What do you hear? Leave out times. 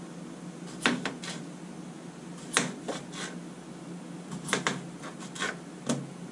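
Chef's knife slicing through a raw potato and knocking down onto a plastic cutting board: a dozen or so sharp, irregularly spaced chops, sometimes two or three in quick succession, over a steady low hum.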